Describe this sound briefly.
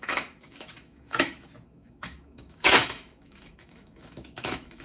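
A deck of tarot cards being shuffled by hand.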